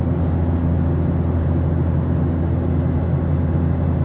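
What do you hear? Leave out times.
Steady cabin noise inside a Boeing 737-800 in flight: a constant low rumble of airflow and its CFM56 turbofan engines, with a few steady low hums underneath.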